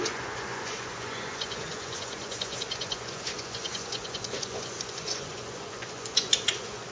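A kitten's claws ticking and catching on denim jeans as it steps about on a lap: light, irregular clicks, with a quick cluster of louder ones near the end, over a steady low room hum.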